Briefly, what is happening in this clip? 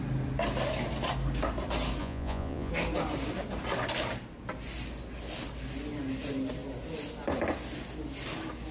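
Pointed steel trowel scraping and smoothing wet cement mortar along the top of a low concrete wall in its form, in many quick strokes with irregular gaps.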